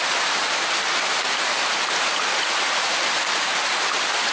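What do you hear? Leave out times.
Heavy rain falling steadily on a street and pavement, an even hiss without a break.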